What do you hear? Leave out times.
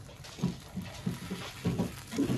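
Oil sizzling in a hot pan for birria tacos.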